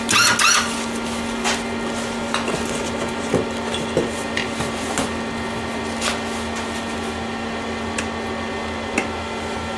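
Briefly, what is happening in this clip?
A few scattered metallic knocks and clinks over a steady hum.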